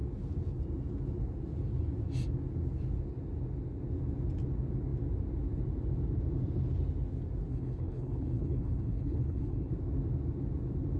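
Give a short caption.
Steady low rumble of a vehicle travelling along a highway: engine, tyre and wind noise.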